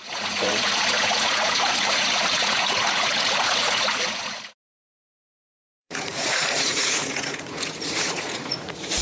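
A steady rush like running water that fades out about four and a half seconds in. After a short silence comes the scrape of a broom sweeping debris along a concrete street gutter.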